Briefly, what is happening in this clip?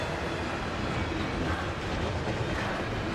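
Double-stack container train's well cars rolling past at speed: a steady noise of steel wheels on rail with occasional clicks and clatter.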